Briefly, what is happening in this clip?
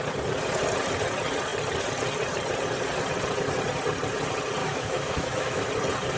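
Inboard engine of a motorized outrigger boat (bangka) running steadily while under way, mixed with the rush of wind and water.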